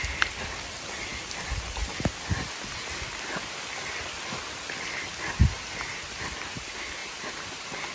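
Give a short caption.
Steady rain falling on a paved road and roadside foliage, with a few sharp knocks.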